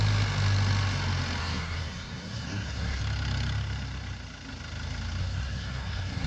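Farm tractor's diesel engine running under load while pulling a laser land leveller. A steady low hum that fades a little in the middle and grows stronger again, with a higher note joining near the end.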